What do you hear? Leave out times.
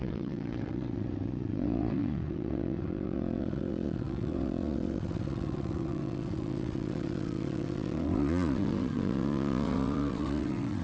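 Motorcycle engine running while riding, a steady engine note that shifts with the throttle.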